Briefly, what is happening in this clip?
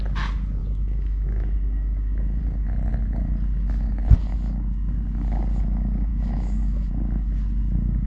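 A cat purring steadily.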